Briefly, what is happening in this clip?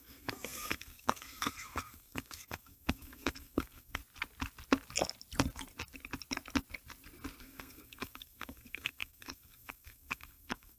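Close-miked mouth sounds of chewing raw sea cucumber roe and innards: many irregular wet clicks and smacks.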